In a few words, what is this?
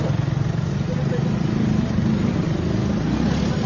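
traffic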